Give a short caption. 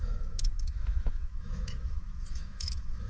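Metal climbing gear (carabiners, quickdraws and cams racked on a harness) clinking and jingling in short sharp clicks as a climber moves and clips on rock, over a steady low rumble on the body-worn microphone.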